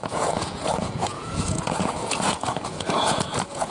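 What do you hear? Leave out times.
Footsteps on a station platform, mixed with knocks and rubbing from a handheld camera being carried.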